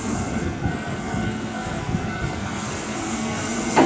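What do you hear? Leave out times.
Kintetsu 12200 series 'Snack Car' electric limited-express train passing close by, wheels clattering on the rails. Its traction motors whine with a steadily rising pitch as it picks up speed, with repeated bursts of hiss.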